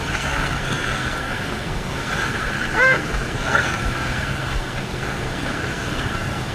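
Lake shallows: small waves lapping and children kicking and splashing in the water over a steady low hum. A short high call, the loudest moment, comes about three seconds in, with a fainter rising one just after.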